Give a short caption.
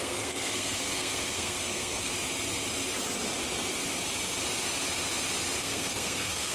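Double-head cutting saw running: a steady, loud hiss that holds level throughout.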